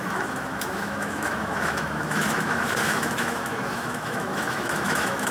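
Cabin noise on the upper deck of a moving double-decker bus: steady running noise with knocks and rattles from the body and fittings, the sharpest click about halfway through.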